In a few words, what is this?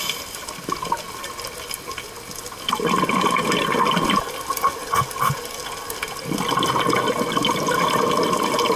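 water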